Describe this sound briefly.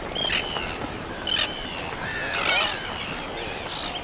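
Seabird colony of Atlantic puffins and black-headed gulls calling over one another: a dense chatter of many high calls.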